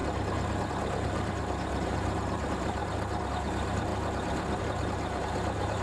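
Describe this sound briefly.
Milling machine running, its cutter cutting into a metal block in a machine vice while the table is fed by handwheel: a steady motor hum with cutting noise.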